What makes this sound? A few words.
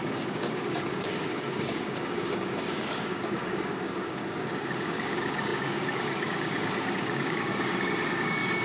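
semi truck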